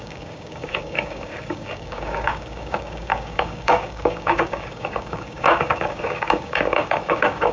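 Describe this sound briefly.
Hands handling small cardboard boxes and plastic bottles of skincare products.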